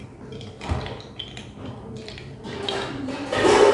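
Drinking juice from a glass jar: soft handling knocks and rustles, then a loud sip near the end as she drinks.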